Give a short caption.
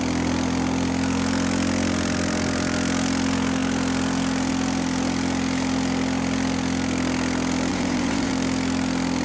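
Engine of a vehicle towing a sled on a snowy road, running steadily at an even pitch.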